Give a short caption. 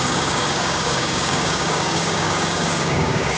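Small gasoline snowblower engine running steadily.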